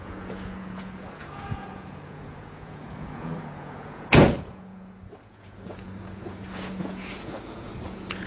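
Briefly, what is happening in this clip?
Small clicks and rattles of locking up.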